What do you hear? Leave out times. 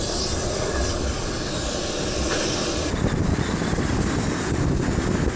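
Engine and road noise of an SUV driving in a motorcade, heard from inside the cabin.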